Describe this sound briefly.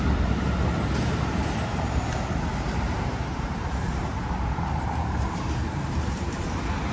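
Steady city street traffic noise: cars and trucks running and passing along the roadway, with a continuous low rumble.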